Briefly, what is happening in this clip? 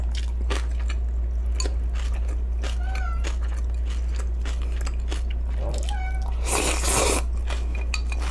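Close-miked eating of yeolmu naengmyeon: crisp crunching and chewing of young radish kimchi and noodles, with many fine clicks. A few loud slurps of noodles or broth stand out.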